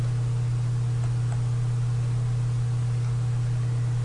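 Steady low electrical hum with a background hiss.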